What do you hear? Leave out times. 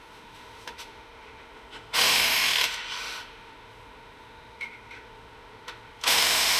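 Power tool, most likely an impact wrench, running in three runs: a short one.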